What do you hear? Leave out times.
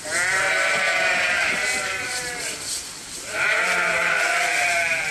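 A flock of sheep and lambs bleating, many wavering calls overlapping one after another, starting after a brief silence.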